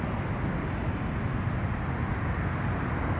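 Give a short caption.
Steady road traffic on a busy city avenue: cars, a bus and a motorcycle passing, heard as a continuous rush of engines and tyres.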